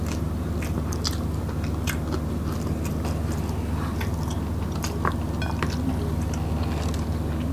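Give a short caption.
Close-miked eating sounds of people chewing smoked fish and rice eaten by hand: wet chewing, lip smacks and scattered short clicks.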